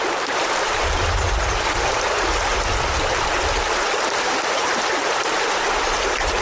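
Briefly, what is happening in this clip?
Steady rush of a creek flowing.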